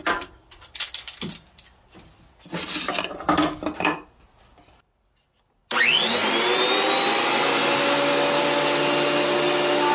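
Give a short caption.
Metal bar clamps being set and tightened on glued wooden boards: a string of sharp clicks and knocks.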